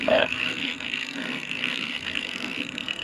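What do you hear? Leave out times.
Spinning fishing reel being cranked.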